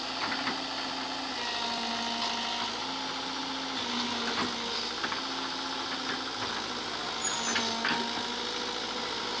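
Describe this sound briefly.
Hitachi hydraulic excavator running, its engine note shifting up and down as it works.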